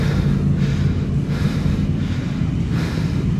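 Off-road 4x4 engine running at steady low revs under load. Heavy, rhythmic breathing close to the microphone comes and goes over it, about one breath every second and a half.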